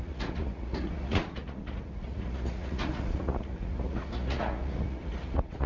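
Small fishing boat working in a rough sea: waves splashing against the hull in irregular surges over a steady low rumble, with wind buffeting the microphone.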